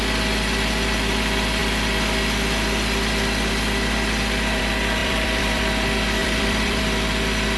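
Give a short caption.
Compact tractor's diesel engine running steadily as it drives, heard close up from the operator's seat.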